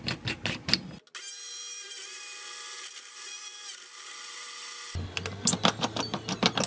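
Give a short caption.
Clicks and knocks as the jar is handled and set onto an electric retro blender.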